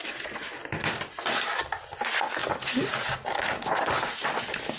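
Paper pages of a picture book being handled and turned: a run of rustling and crinkling with several sharp crackles.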